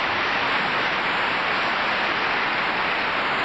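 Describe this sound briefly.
Large audience applauding steadily, an even wash of clapping that holds without a break.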